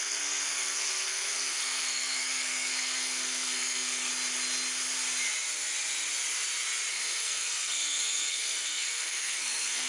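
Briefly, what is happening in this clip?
Angle grinder with a cut-off wheel cutting through the copper windings of a motor stator: a loud, steady high whine over grinding noise.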